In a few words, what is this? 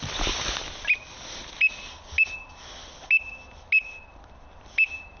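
duck call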